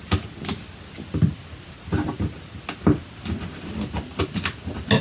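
A cardboard box being cut and opened with scissors: scattered light clicks, scrapes and rustles of tape and cardboard at irregular intervals.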